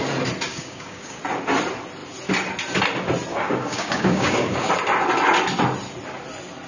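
Heidelberg offset press running with a steady hum and regular ticking that stops about half a second in. It is followed by irregular rustling and clattering as a thin aluminium printing plate is flexed and handled on the press.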